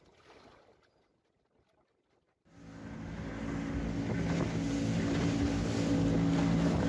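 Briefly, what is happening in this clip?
Wind and water against a drifting boat.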